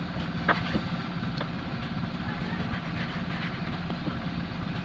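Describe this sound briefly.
A few sharp clicks of a kitchen knife and squid pieces against a wooden chopping board, over a steady low background noise with a hum.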